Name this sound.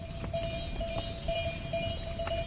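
animal bell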